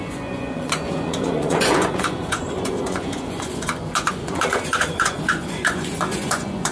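Kitchen utensil tapping and clicking against a container while sauce is measured into a bowl. There is a soft knock about one and a half seconds in, then a quick run of sharp light taps, about three a second, over the last few seconds.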